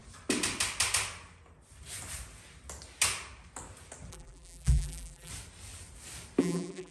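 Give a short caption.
Small paint roller rolling wet paint over a wall in irregular strokes.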